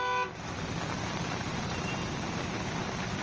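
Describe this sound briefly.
Road traffic on a rain-soaked, flooded road: a steady hiss of rain and tyres in water, with engines running.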